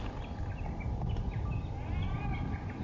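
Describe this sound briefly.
Small birds chirping repeatedly over outdoor background noise.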